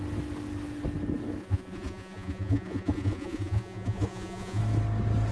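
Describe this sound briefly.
Small boat's engine running steadily under way, with water rushing and splashing off the hull and wind buffeting the microphone.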